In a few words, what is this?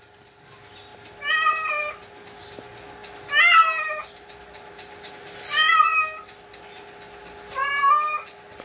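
cat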